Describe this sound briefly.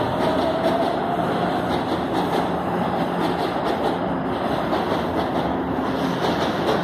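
Metro trains at a station platform: one pulls away and another rolls in and brakes to a stop.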